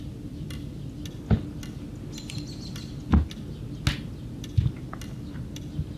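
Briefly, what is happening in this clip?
A steady run of faint, evenly spaced ticks over a low hum, with a few louder knocks and thuds in between.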